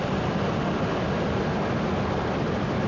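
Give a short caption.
Series E8 Shinkansen creeping along the platform toward a waiting E5 Series for coupling: a steady hum of the train.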